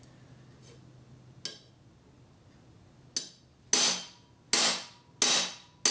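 Ball-peen hammer striking a rivet on a Sheridan air rifle's metal pump lever held in a bench vise, bucking the rivet to set it. There are two lighter taps, then four hard metallic blows about two-thirds of a second apart, each ringing briefly.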